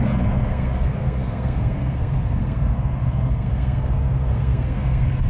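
JCB Fastrac 4220's 6.6-litre six-cylinder diesel engine running steadily with a low, even hum.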